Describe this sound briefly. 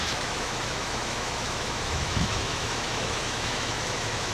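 Steady rushing noise of a waterfall in heavy spring runoff, an even hiss of falling water with a low rumble underneath.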